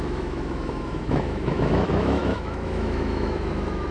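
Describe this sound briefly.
Yamaha MT-07's parallel-twin engine and exhaust under a riding load, the revs climbing and dropping again and again as it pulls through the gears.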